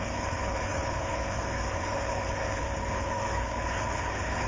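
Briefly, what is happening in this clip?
A machine running steadily, a constant low hum with a higher whine held on one pitch and no change in speed.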